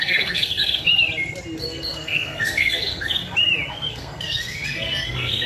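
Several caged shamas singing over one another: varied whistled phrases that glide up and down, with short quick trills.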